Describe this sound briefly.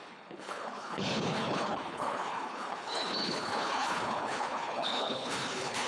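A table tennis rally.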